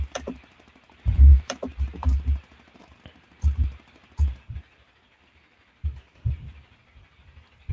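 Typing on a computer keyboard: irregular clusters of key clicks with dull thumps, with a pause of about a second between roughly four and a half and five and a half seconds in.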